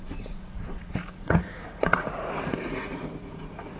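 Serving spoon clinking and scraping against a metal pressure cooker while scooping out rice: a few sharp clicks, the clearest about a second and a half and two seconds in, with soft scraping between them.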